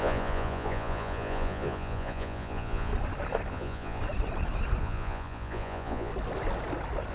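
Sea water lapping and sloshing at the water's edge: a steady wash with small irregular splashes.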